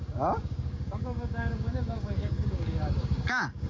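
Small motorbike or scooter engine running steadily at low revs, a low even pulse. A man's voice calls out briefly twice over it, about half a second in and again near the end.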